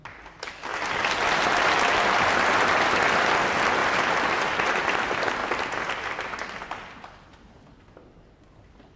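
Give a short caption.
Audience applauding.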